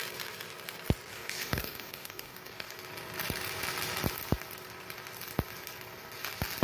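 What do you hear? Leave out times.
Stick-welding arc from a Multipro EG 200A-SC IGBT DC inverter welder: a steady crackling hiss with sharp pops as the electrode burns along the steel.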